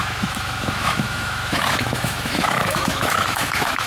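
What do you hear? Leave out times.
Horse cantering on a sand arena.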